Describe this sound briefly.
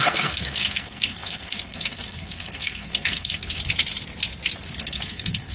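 Water from a hose spraying onto the car.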